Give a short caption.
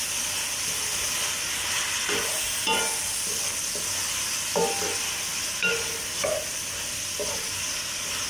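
Chicken pieces, diced tomatoes and spice powders sizzling in a frying pan.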